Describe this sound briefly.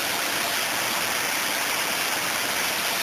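Simco SEG-1000 spring end grinding machine running: a steady, loud rush of grinding and coolant spray with a faint hum.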